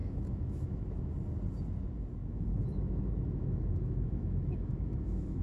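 Steady low rumble of a car driving along a city street, heard from inside the cabin.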